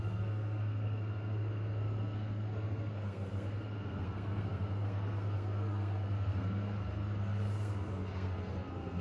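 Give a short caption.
New York City subway train in an underground station: a loud, steady low hum with two faint high whines held over it.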